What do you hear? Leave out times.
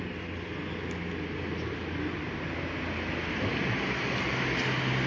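A small panel van drives past close by.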